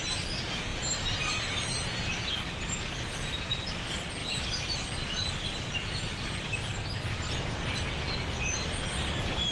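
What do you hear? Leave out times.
A cacophony of many birds calling at once, a dense run of short chirps and calls that keeps going throughout, over a steady background hiss.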